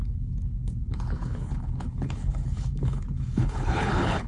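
Leather lace rubbing and scraping as it is threaded through a baseball glove's web, with a longer scraping pull near the end as the lace is drawn tight.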